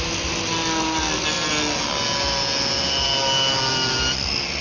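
Angle grinder carving into plywood: the motor's steady whine slides in pitch as the disc bites into the wood, over the hiss of the cut.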